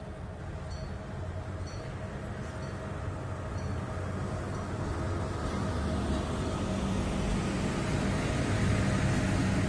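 Locomotive-hauled passenger train approaching and passing close by, a steady rumble of wheels on rails that grows louder as the coaches go past. Faint high pings about once a second in the first few seconds.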